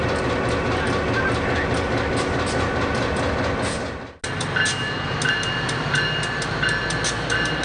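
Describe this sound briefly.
Diesel switcher locomotive idling with a steady rumble.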